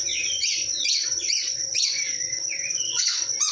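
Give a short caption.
Caged songbirds chirping and singing in rapid, overlapping phrases, among them a black-naped oriole kept as a trained singing bird. A steady high-pitched tone runs under the birdsong.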